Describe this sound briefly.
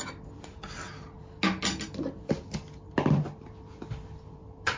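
A glass tumbler and a bottle being handled and set down on a wooden tabletop: about seven separate knocks and clinks.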